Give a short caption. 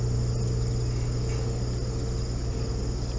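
Late-summer insect chorus.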